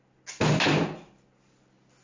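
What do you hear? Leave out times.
A short soft rustle.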